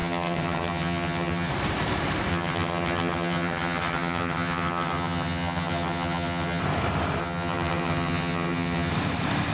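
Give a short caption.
John Deere farm tractor's engine working under heavy load as it drags a weight-transfer sled down a pulling track, the engine note holding steady and climbing through most of the pull.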